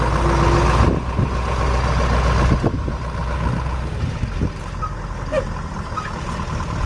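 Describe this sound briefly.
Diesel V8 engine of a 1985 Ford F800 dump truck (Detroit Diesel 8.2L) running, its low rumble swelling and easing at times, with a steady high whine over it and a few scattered clicks.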